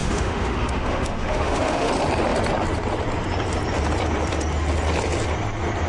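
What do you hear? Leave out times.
Steady low rumble of a truck engine.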